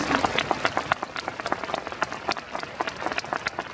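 Audience applauding: many hands clapping in a quick, irregular patter.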